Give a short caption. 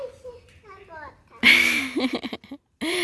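A small child's voice talking and babbling in short phrases, broken by a few short noisy bursts.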